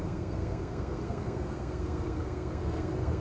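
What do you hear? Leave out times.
Cummins ISL-G 8.9-litre six-cylinder natural-gas engine and Allison six-speed automatic transmission of a 2016 Nova Bus LFS city bus, heard from inside the bus while it is under way. The engine drone rises and falls in pitch as the bus pulls and shifts.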